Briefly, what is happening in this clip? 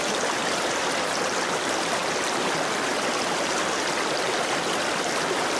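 Shallow stream flowing steadily, a continuous even rush of moving water.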